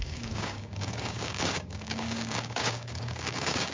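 Plastic shipping bag crinkling and rustling as hands pull it open, with a few sharp crackles.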